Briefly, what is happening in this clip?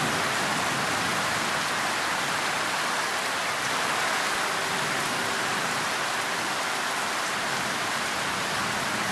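Loud tropical rain pouring steadily during a thunderstorm.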